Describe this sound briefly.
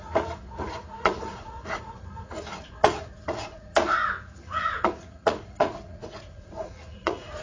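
Wooden spatula stirring and scraping onions and spice powders in a ceramic-coated frying pan.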